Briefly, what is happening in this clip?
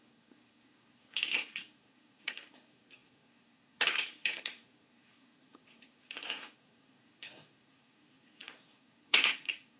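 Small plastic toy cars clattering on a plastic spiral-ramp race car toy.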